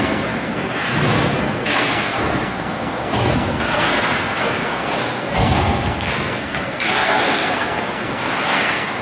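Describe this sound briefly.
Ice hockey play in an echoing arena: several heavy thuds against the boards over the steady rink noise, with players shouting.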